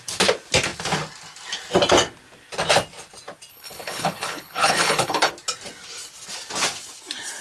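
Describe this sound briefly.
Dishes and utensils clattering and clinking as they are picked up and set down on a kitchen counter.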